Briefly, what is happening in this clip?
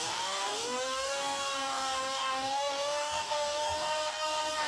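Compressed-air blow gun hissing hard at a plastic fidget spinner, driving it up to speed.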